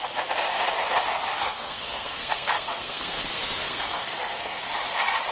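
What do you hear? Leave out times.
Abrasive work on rusty metal pump parts.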